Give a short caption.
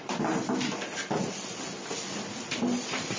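Packing being handled in a cardboard box: polystyrene foam blocks and plastic wrap rustling and scraping, with irregular knocks.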